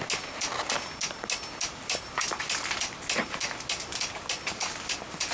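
Aftermarket flasher relay clicking steadily, about three ticks a second, as it switches the Yamaha R3's hazard lights on and off: the sign that the hazard flasher circuit is working.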